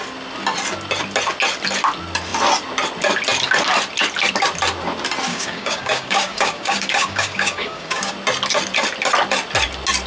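Metal wire whisk beating a milk, egg and flour batter in an enamel bowl: quick irregular clicking and scraping as the wires strike the bowl, with a short lull about halfway. It is being whisked to break up the flour lumps.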